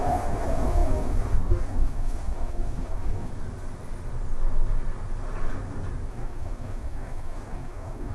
Soundscapes > Nature
Whistling wind
The haunting sound of wind whistling through the gap in a door. Recorded in October 2011 using an Edirol R-09HR field recorder.